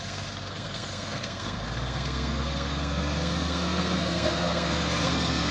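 XCMG LW300KN wheel loader's diesel engine running, revving up about one and a half seconds in and holding a louder, steady note as the boom lifts the loaded bucket.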